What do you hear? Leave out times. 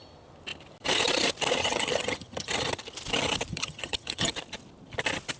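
Hand-held folding saw cutting into a branch: rough scraping strokes of the toothed blade through the wood, with many sharp clicks and knocks and a few louder knocks later on.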